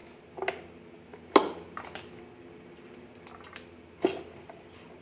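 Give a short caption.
Homemade spot welder built on a rewound microwave transformer, snapping sharply as its electrodes pass current through thin stainless-steel sheet and throw sparks at the contact. About half a dozen short snaps come at uneven intervals.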